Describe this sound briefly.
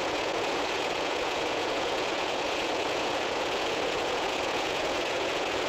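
Light helicopter's engine and rotors droning loud and steady, heard from inside the cabin through a phone microphone, with a higher whine that shifts in pitch now and then.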